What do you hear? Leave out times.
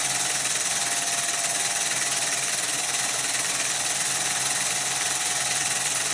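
Pathé (Pathescope) 200B 9.5mm cine projector running with film threaded.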